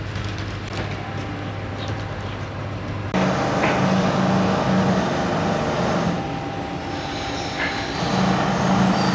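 Outdoor city noise with a steady low engine-like hum. It turns abruptly louder about three seconds in, and a pulsing low drone comes in twice afterwards.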